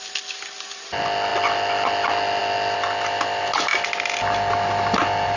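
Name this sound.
desoldering tools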